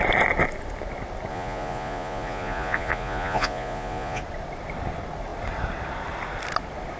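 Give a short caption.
River water gurgling and sloshing around a submerged camera in the current.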